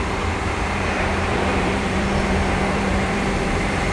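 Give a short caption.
Steady mechanical drone with a constant low hum, unbroken and without speech, heard inside a parked freighter's cargo hold.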